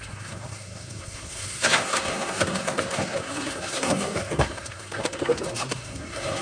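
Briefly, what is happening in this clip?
Outboard motor idling with a steady low hum.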